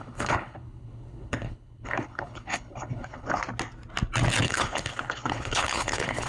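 A plastic Mini Brands capsule ball being handled and opened, with scattered clicks and taps of hard plastic. Past the middle come denser crinkling and tearing of the small plastic wrappers inside.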